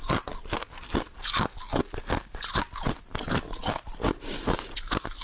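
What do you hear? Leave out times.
Crushed ice being bitten and chewed: a dense, continuous run of sharp crunches with only brief pauses.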